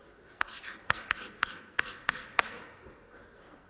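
Chalk writing letters on a blackboard: a quick run of about seven sharp taps and short scrapes over two seconds, starting about half a second in.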